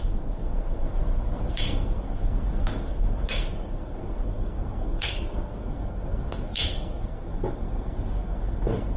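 Sharp snapping clicks from a massage therapist's hands, about six of them at uneven intervals, followed by two duller knocks near the end. A steady low hum runs underneath.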